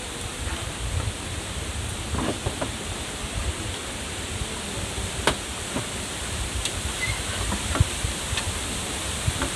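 Scattered knocks and clicks of bamboo slats as a woven bamboo panel is worked into a bamboo frame, the sharpest about five seconds in, over a steady high hiss.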